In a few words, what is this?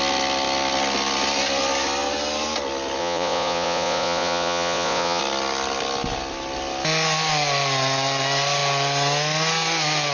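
chainsaw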